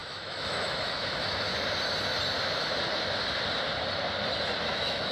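CN freight train rolling past: a steady rumble of steel wheels on rail, growing louder about half a second in, with a faint high steady ring above it.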